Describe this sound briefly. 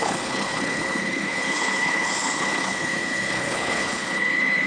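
Small power-driven sanding drum spinning with a steady high whine while it sands the rough blade marks off the inside curves of a plywood bandsaw box.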